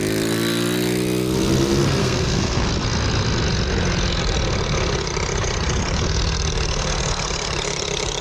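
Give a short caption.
A Honda Z50R mini bike with a 125cc Lifan clone single-cylinder four-stroke engine running under way.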